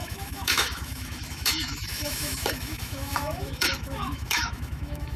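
Metal spatula clanking and scraping against a steel wok while stir-frying sliced cucumbers, with sharp strikes roughly every second, over a faint sizzle.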